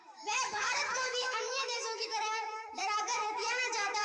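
A boy delivering a speech into a microphone in a loud, declaiming voice, with a short pause about half a second in.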